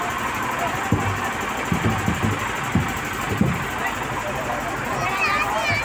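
Outdoor crowd chatter. Several irregular low thumps come in the first half, and voices rise to shouts near the end.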